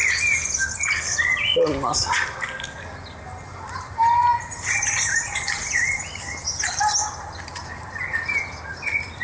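Several small birds chirping and twittering in the trees, short repeated calls throughout, with a brief human vocal sound about one and a half seconds in.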